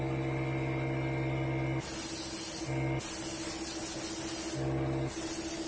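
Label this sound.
compressed air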